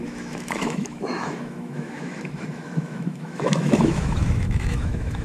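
Water splashing around the boat as a hooked ladyfish fights at the surface, with a few short splashes about a second in and again near four seconds.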